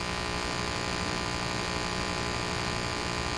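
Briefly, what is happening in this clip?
Steady electrical hum made of many fixed tones, with a constant hiss and no other sound: the noise floor of an old silent film transfer.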